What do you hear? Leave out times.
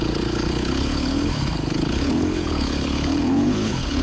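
Off-road motorcycle engine running under load while riding. It holds a fairly steady pitch for most of the time.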